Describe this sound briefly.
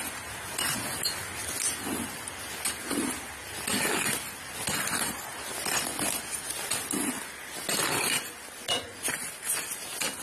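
A small metal hand digging tool repeatedly chopping into dry, stony soil.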